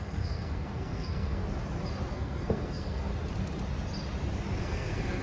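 City street traffic: a steady low rumble of cars and a truck passing, with light ticks about once a second and a single small click about two and a half seconds in.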